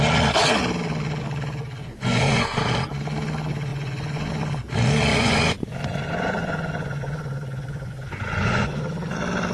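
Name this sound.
dog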